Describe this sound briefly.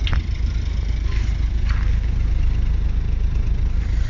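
Ford Focus hatchback running at idle, a steady low exhaust rumble heard at the tailpipe.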